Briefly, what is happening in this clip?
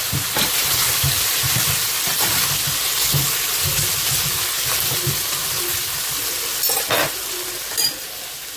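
Chicken pieces sizzling steadily in a stainless-steel Saladmaster skillet, frying in the fat rendered from the chicken itself with no added oil. A few sharp metal clinks of a spoon and tongs against the bowl and pan stand out above the sizzle.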